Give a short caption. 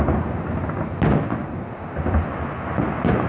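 Aerial fireworks shells bursting, about a dozen sharp bangs at uneven intervals.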